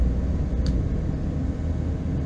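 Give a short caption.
Trawler yacht's inboard engine rumbling low under load, swelling and easing as the throttle and gear lever are worked to manoeuvre the boat in shallow water, with a few light ticks.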